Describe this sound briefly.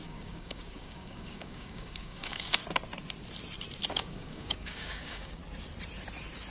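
Small knife slicing onions on a pressed-leaf plate: irregular soft taps and clicks as the blade cuts through and meets the plate.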